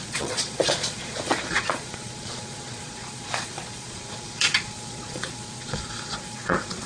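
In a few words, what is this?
water tap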